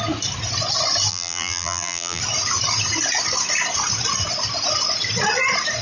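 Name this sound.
water spouts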